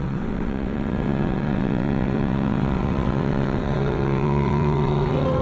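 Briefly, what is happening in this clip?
Automatic scooter engine under way, with wind rumbling on the microphone.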